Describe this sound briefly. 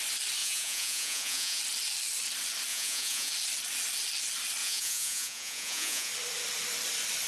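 Small handheld power sander grinding against a carved wooden vase turning on a lathe: a steady, high, hissing rasp of abrasive on wood.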